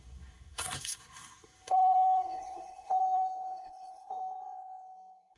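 Ignition keys jangle in a pickup's steering-column ignition as the key is turned, then the truck's instrument-cluster chime dings three times, about a second apart, each a single clear tone that rings and fades.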